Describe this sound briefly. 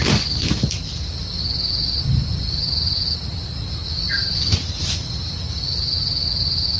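Red junglefowl roosters fighting: three short, loud bursts of wing flapping as the birds leap at each other.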